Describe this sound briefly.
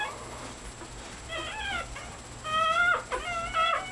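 Three-week-old puppies crying while they nurse on their mother.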